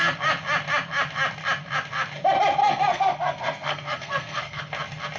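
A man's recorded laughter, a long run of rapid 'ha-ha' chuckles about four a second with a louder burst a little before the middle, fading away near the end. It is played back from a worn 78 rpm shellac record, with a steady low hum underneath.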